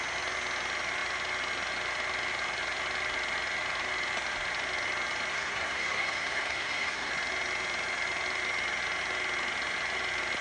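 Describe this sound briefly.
Electric mixer motor running steadily as it beats cake batter, an even whir with no changes in speed.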